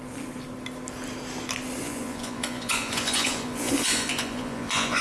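Metal kitchenware clattering: a few sharp clanks and knocks, the loudest about two and a half, three and a half and four and a half seconds in, over a steady low hum.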